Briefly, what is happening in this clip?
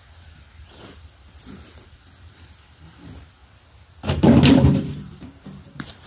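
Debris and cut weeds being picked up and moved by hand: rustling, with scattered knocks and clatters in bursts and one loud clatter late on.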